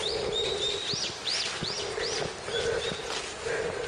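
A songbird singing a run of high whistled notes, some held flat and several sweeping up and back down, over a steady low background hum, with a few faint footsteps.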